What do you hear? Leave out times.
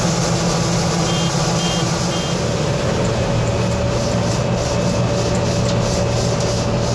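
Combine harvester running steadily, heard from inside the cab, with a steady engine hum.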